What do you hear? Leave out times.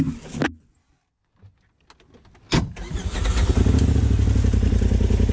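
Polaris RZR Turbo S's turbocharged twin-cylinder engine running steadily.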